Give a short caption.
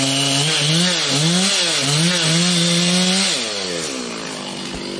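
Large two-stroke chainsaw cutting into trembesi (rain tree) wood at full throttle, its engine note wavering as the chain loads up in the cut.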